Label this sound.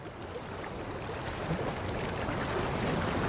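ambient noise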